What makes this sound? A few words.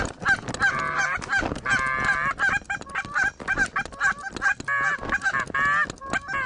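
goose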